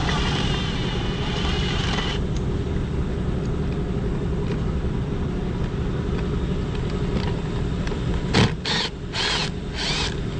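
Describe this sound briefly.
Air compressor running in the background, a steady mechanical drone.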